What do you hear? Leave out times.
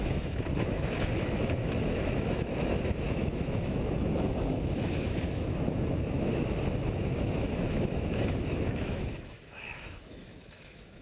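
Rush of wind over the microphone and skis sliding on snow during a fast ski descent down a couloir.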